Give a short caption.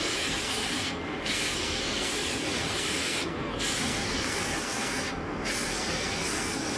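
Compressed-air paint spray gun spraying paint onto a car body.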